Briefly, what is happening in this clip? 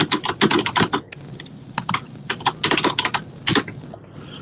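Typing on a computer keyboard.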